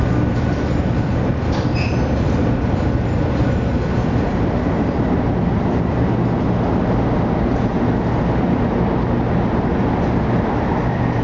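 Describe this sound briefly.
Steady running noise heard inside the passenger car of a 500 Series Shinkansen on the move: a constant rumble with a low hum that does not change throughout.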